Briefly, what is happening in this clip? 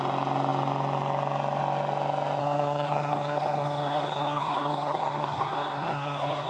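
Third-generation Dodge Ram 2500's Cummins turbo-diesel engine running steadily at full load while dragging a pulling sled.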